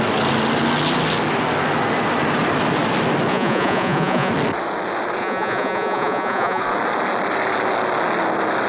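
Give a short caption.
Massed V8 engines of a field of 1959 NASCAR stock cars at full throttle as the race gets under way from the green flag, a dense, continuous engine noise.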